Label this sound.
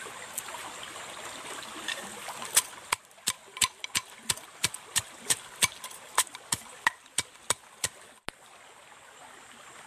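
mortar and pestle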